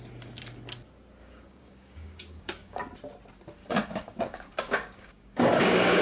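Ninja Pro Touch countertop blender running briefly, loud and even, for just under a second near the end before cutting off suddenly, puréeing roasted squash into soup. Before it, irregular knocks and clatter of roasted vegetables being loaded into the plastic blender jar.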